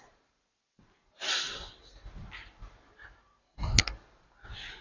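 A mostly quiet room broken by a soft breathy exhale about one and a half seconds in, a few faint clicks, and a short sharper knock about four seconds in.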